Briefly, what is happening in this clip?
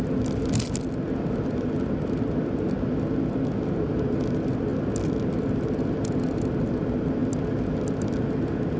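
A car being driven at a steady cruise, heard from inside the cabin: a steady engine hum over tyre and road rumble.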